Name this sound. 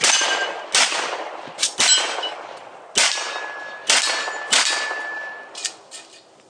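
pistol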